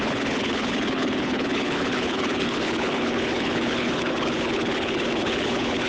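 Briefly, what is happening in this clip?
Chevy 350 small-block V8 on open tube headers running loud and steady, just caught on its first start after a rebuild.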